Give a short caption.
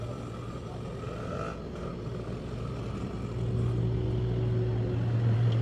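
Refrigerator compressor running with a steady low hum while refrigerant gas is charged into its line from a small can.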